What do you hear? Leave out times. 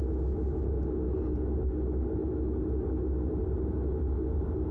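The Pratt & Whitney Canada PW150A turboprop engines and propellers of a De Havilland Canada Dash 8-400 running with a steady low drone, heard inside the cabin as the aircraft taxis.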